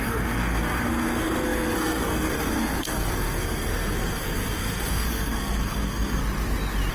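Road traffic: a motor vehicle running by, a steady rumble with a faint hum, and one sharp click about three seconds in.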